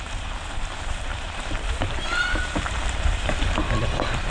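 Curry simmering and bubbling in a pan as a wooden spatula stirs boiled chickpeas and yam and plantain pieces, with scattered clicks and scrapes of the spatula and chickpeas against the pan.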